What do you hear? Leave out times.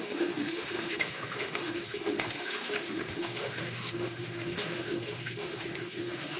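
Water running steadily, with a few faint clicks.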